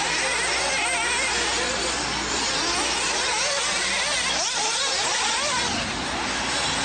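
Several radio-controlled 1/8-scale nitro off-road buggies racing, their small engines running at high revs and rising and falling in pitch as they accelerate and back off, overlapping one another.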